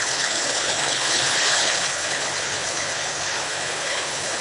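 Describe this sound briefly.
Electric drill motor running steadily as the power unit of a homemade grass trimmer, spinning its disc cutter head: a constant motor hum and rush with a thin steady high whine.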